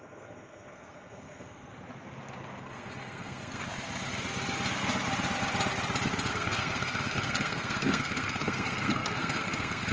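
Harley-Davidson motorcycle's V-twin engine getting louder over about five seconds as it comes closer, then running steadily close by at low revs.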